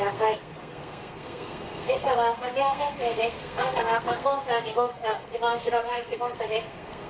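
A voice speaking, in two stretches with a pause of about a second and a half, over the steady low running rumble of a train in motion, heard from inside the passenger car.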